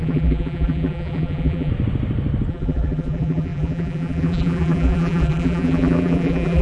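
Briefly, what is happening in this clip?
Motorcycle riding in a group, heard from the rider's own bike: steady engine and road noise.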